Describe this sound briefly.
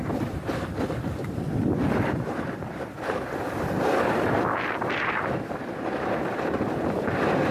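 Wind buffeting a handheld 360 camera's microphone during a fast descent on snow, mixed with the hiss of sliding over packed snow. It swells and eases in several surges.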